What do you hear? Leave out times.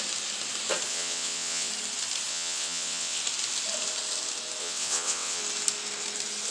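N scale model trains running by: a steady hiss of small wheels rolling on the track with a faint electric motor hum underneath.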